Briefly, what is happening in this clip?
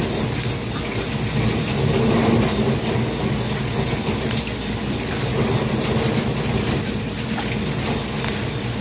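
Leafy vegetable stems being peeled by hand, with a few sharp snaps as they break, over a steady rushing noise like running water.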